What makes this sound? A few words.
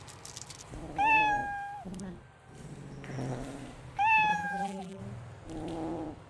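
cat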